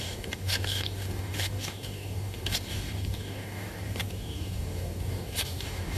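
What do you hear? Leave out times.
An ESEE knife blade shaving feather-stick curls off a hard stick of wood, which the carver takes for cedar: a run of short, crisp scraping strokes at irregular intervals, over a steady low hum.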